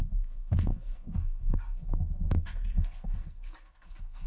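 Low rumbling buffets and a few sharp knocks right on the phone's microphone: wind and handling noise.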